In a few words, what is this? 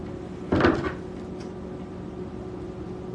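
ribbon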